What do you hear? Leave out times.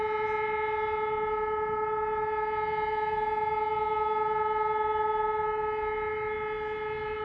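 Civil-defence air-raid siren sounding one steady, unbroken tone for a training alert, swelling and fading slightly in loudness.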